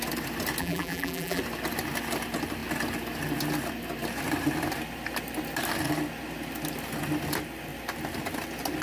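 Tow truck's winch hauling a wrecked car up a concrete ramp: a steady mechanical drone that swells and fades, with scattered sharp clicks and knocks.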